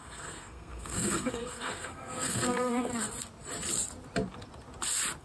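An insect buzzing, wavering in pitch, from about a second in until past the three-second mark, among a few short scraping strokes.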